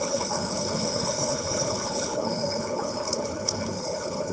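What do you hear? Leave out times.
Underwater hiss and rushing noise.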